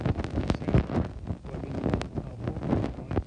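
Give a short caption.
Wind buffeting the microphone, a dense low rumble with many irregular crackling knocks and clicks.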